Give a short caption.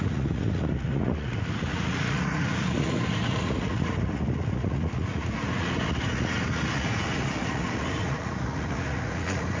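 Steady engine hum and road noise from riding on a vehicle through street traffic, with other motorcycles and vehicles passing.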